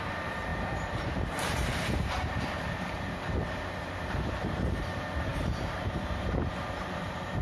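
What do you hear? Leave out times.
Chicken-waste shredder running, its rotary blade shafts giving a steady motor and gear hum.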